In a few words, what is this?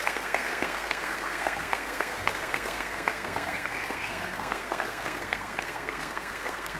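applause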